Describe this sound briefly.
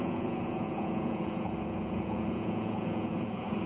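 Scania DC09 five-cylinder diesel of a city bus running steadily while the bus drives, heard from inside the passenger cabin, with road and tyre noise underneath.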